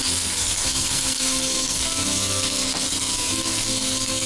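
Chopped garlic frying in hot oil in a nonstick pan: a steady sizzle dotted with fine crackles.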